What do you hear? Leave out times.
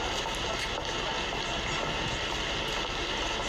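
Steady outdoor street background: an even hiss with a few faint clicks and taps.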